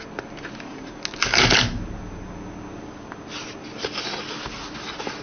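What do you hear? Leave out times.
Cardboard packaging and a moulded paper-pulp case handled by hand during unboxing: scattered rustles, slides and scrapes of paperboard.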